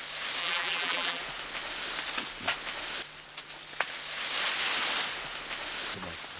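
Leaves and branches rustling in two loud swells, with a few sharp twig snaps, as juvenile mountain gorillas climb and swing through dense vegetation.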